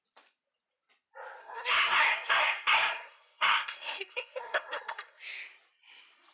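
Belgian Malinois puppy barking at a larger dog: a burst of loud barks starting about a second in, followed by shorter, quicker yips that fade out.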